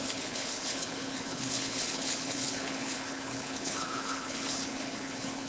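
Disposable plastic gloves crinkling and rustling as hands roll ground-pork meatball mixture into balls, over a steady low hum.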